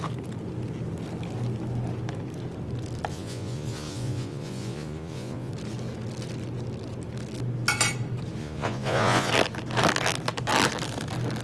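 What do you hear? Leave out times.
Dishes and glassware clinking and being handled over a steady low hum.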